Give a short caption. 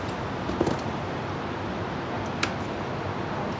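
A few short, sharp clicks and taps from a roped climber moving on a granite face, four in all.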